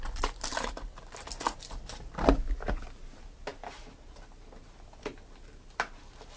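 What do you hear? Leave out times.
Shiny foil wrapper of a trading-card pack crinkling and tearing as it is ripped open by hand.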